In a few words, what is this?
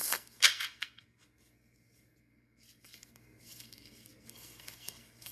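playing cards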